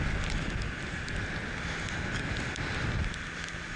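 Strong wind rumbling on the microphone aboard an inflatable motor boat running across choppy water, with scattered sharp ticks.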